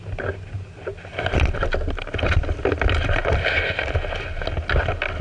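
Irregular knocks, clunks and rustling from inside the cockpit of a stopped Formula Renault 2.0 car as the driver pulls off the steering wheel and moves about, starting about one and a half seconds in.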